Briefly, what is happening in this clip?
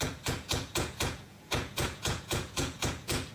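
Hammer driving nails into a window frame.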